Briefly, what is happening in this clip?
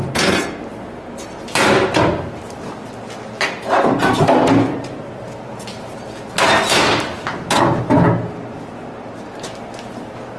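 Stainless steel dishwasher strainer screens and trays clanking and knocking against each other and on a stainless steel counter as they are handled and set down. The metal impacts come in irregular clusters with short pauses between.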